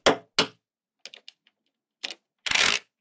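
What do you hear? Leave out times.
Small neodymium magnetic balls clicking sharply as they snap onto one another, layer on layer.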